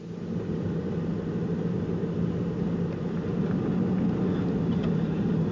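A vehicle's engine and road noise heard from inside the cab while driving: a steady low drone with a hum.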